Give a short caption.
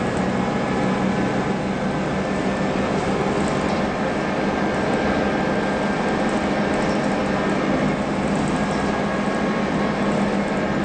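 Scania L94UB city bus heard from inside the passenger cabin: a steady engine and drivetrain drone with a constant hum, and interior fittings rattling lightly over it.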